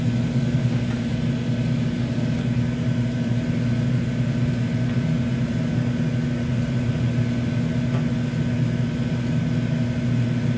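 Surface-mix gas-oxygen glassblowing hand torch burning steadily, a constant low rumble with a hiss above it, as its flame heats the end of a glass tube.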